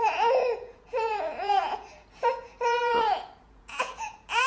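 Infant screaming and fussing in a string of short, high-pitched shrieks and wails, then a longer held cry near the end. It is an upset baby, cross at his teething toy.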